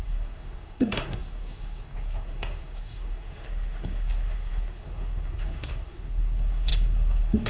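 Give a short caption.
Wood-mounted rubber stamp tapped on small plastic ink pads and pressed onto paper planner pages.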